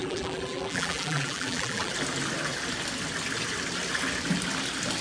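Water from a stone fountain spout splashing steadily into a small pond, starting about a second in.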